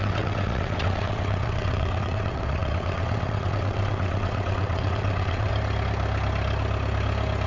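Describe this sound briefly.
Diesel engine of a work machine running steadily at a low, heavy note, its note shifting briefly a couple of times.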